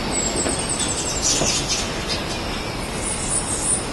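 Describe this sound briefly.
Insect and bird ambience.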